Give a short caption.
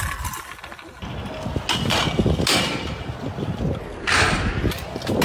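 Stunt scooter riding on concrete and metal rails: wheels rolling, the deck scraping and grinding along rails, and sharp clacks of landings and impacts. There are several clacks.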